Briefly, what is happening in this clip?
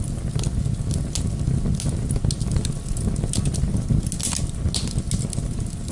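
Wood fire of split logs burning in a fireplace: a steady low rumble of flames with irregular sharp crackles and pops throughout.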